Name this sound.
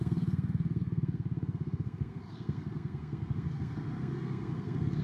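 engine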